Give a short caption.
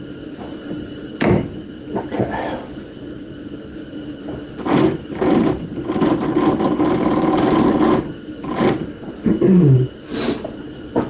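Metal knocks and clicks from setting up a benchtop metal lathe: the live center going into the tailstock and the three-jaw chuck being tightened with its chuck key.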